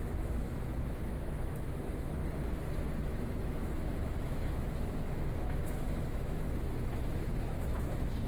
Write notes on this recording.
walking into the MRT Station, Sony PCM D50 + Soundman OKM II